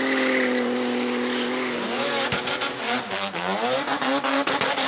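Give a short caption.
Drift car engine revving hard up and down as it slides.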